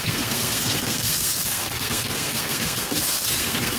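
Kitchen tap running into a stainless steel sink, the stream splashing over mangoes and hands as they are rubbed clean under it: a steady splashing hiss with small irregular drips and taps.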